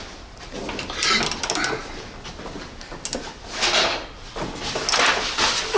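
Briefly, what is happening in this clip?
A socket wrench working a motorcycle's steering stem nut, with scattered metallic clicks and scrapes of tool handling; the nut is being pre-tightened on newly fitted tapered roller steering head bearings.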